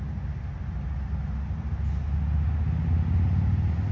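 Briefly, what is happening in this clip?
Idling heavy vehicle engines: a steady low rumble with some road-traffic noise.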